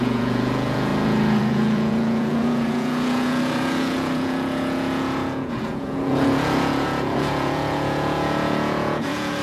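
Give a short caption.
Dodge Charger NASCAR-style stock car's V8 heard from inside the cabin at racing speed. Its pitch climbs slowly over long stretches and drops back several times, with a few short sharp knocks along the way.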